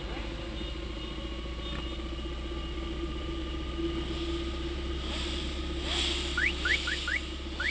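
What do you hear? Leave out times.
Steady engine hum and road and wind noise from a motorcycle riding among a pack of motorcycles.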